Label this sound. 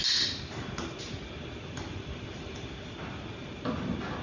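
clicker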